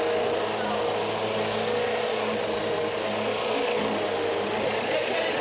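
Bissell upright vacuum cleaner running steadily while it is pushed over a pile rug: a constant motor hum with a thin high whine over it.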